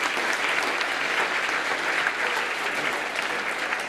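Audience applauding: a dense, steady patter of many people clapping.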